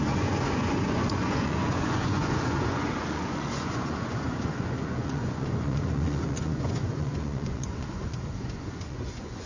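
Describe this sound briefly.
Road and engine noise heard inside a moving car's cabin.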